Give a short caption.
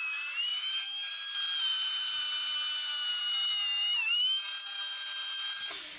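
A cordless drill runs briefly, boring through a wooden board.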